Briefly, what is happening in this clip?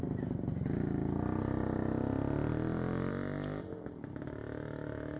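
Motorcycle engine heard from on board, accelerating.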